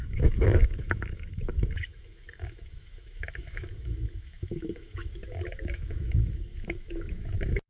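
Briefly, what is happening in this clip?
Water noise on an underwater camera.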